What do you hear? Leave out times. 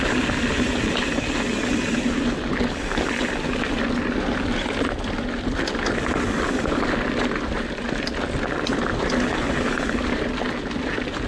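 Mountain bike rolling fast on a dirt singletrack: the tyres run with a steady low hum.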